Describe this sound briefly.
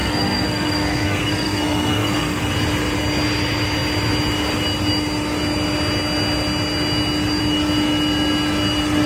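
Long-bar induction hardening and tempering line running: a steady, loud industrial drone with a held low hum and several steady high whines over it.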